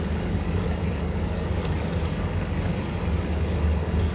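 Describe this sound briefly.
Scania Omnilink city bus engine running with a steady low rumble.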